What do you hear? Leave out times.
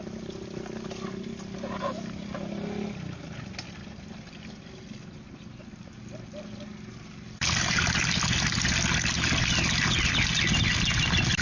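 Tap water from a plastic barrel spigot running into a stainless steel bowl as vegetables are rinsed by hand in it, with several sharper splashes.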